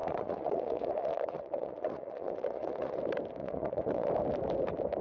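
Strong storm wind gusting through the trees and buffeting the microphone, with a tarp flapping and giving many sharp snaps and taps throughout.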